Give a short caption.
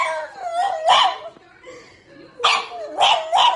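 Small black dog howling and yowling in a series of wavering, high-pitched calls, some drawn out and some short and quick, with brief pauses between.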